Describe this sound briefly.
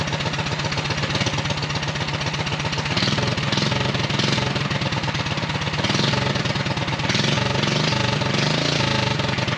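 First start of a freshly installed Predator 420 single-cylinder engine, with no muffler and its governor removed. Several short pulls and sputters.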